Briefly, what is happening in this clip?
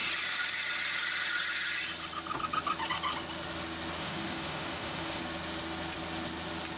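A few light clicks and knocks of setting up.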